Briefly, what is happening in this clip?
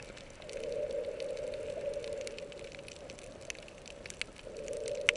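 Underwater sound through an action camera's waterproof housing.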